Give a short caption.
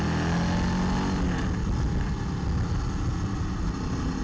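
Motorcycle engine heard from an onboard camera, running under load on an uphill ride, its pitch rising and falling several times with throttle and gear changes. A steady rush of wind and road noise runs under it.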